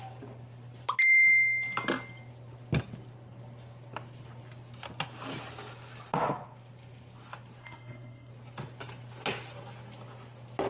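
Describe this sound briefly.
Dishes and cutlery clinking and clattering on a table as a meal is set out, a series of separate knocks and scrapes.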